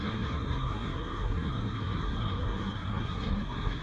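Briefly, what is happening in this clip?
Triumph motorcycle engine running steadily at cruising speed under a constant rush of wind and road noise.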